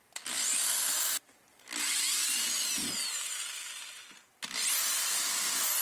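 Black & Decker Firestorm electric drill boring small holes through the plastic bottom of a storage tote, running in three bursts, each with a whine that rises as the motor spins up. The sound stops abruptly near the end.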